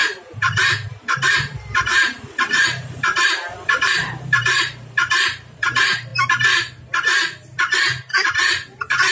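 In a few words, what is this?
guineafowl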